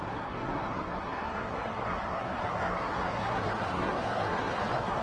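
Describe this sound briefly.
Steady motorway traffic: the rushing tyre and engine noise of lorries and cars passing at speed, swelling and easing as each vehicle goes by.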